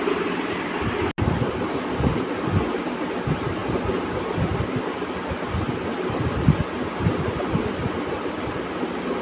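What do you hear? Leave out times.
Steady rushing background noise with soft, irregular low thumps and rustles as cloth and a measuring tape are handled on the floor.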